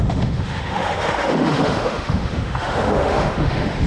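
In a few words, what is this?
kayak paddle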